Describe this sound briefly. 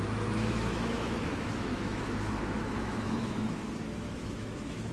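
A car driving past.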